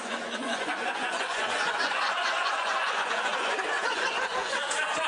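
Studio audience laughing loudly and continuously.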